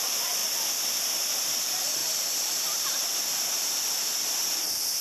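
Waterfall pouring into its plunge pool: a steady rush of falling water, with faint voices of swimmers.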